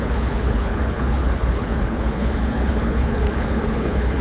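Steady wind rumbling and buffeting on the microphone on the open deck of a cruise ship under way.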